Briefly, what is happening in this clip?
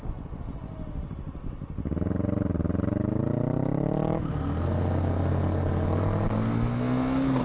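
Honda CBR125R's single-cylinder four-stroke engine running under way over wind rush.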